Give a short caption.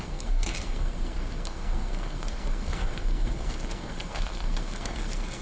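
Plastic shrink wrap being slit and torn off a cardboard trading-card hobby box: faint, scattered crackles and clicks.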